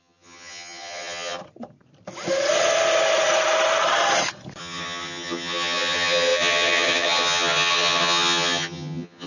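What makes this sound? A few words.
power tools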